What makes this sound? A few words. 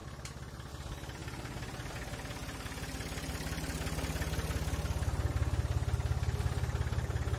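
tractor engine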